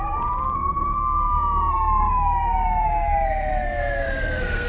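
Two police car sirens wailing out of step, each sweeping quickly up in pitch and then sliding slowly down, over a steady low rumble.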